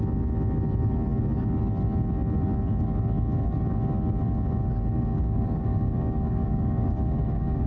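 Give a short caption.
Boeing 737-800's CFM56-7B turbofan engines running at low, steady thrust while the aircraft taxis, heard from inside the cabin: a constant low rumble with a steady whine of several fixed tones over it.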